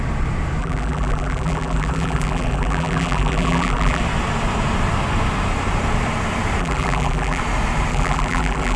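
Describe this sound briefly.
Steady low rumble of a moving car heard from inside the cabin: road and engine noise while driving along a highway.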